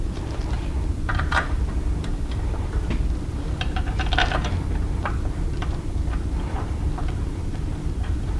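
Scattered metal clicks and clinks of a belt grinder and its mounting hardware being handled and lined up for bolting onto a surface grinder mount, over a steady low hum; the clearest knocks come about one and four seconds in.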